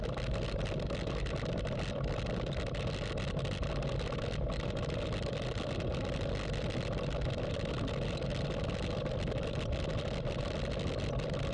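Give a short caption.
Dryland dog-sled training rig rolling over grass behind a running dog team: a loud, steady rumble and rattle from the wheels and frame, with many small clicks.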